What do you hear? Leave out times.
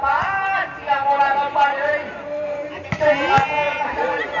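Voices calling and shouting during a volleyball rally, with sharp slaps of the ball being struck.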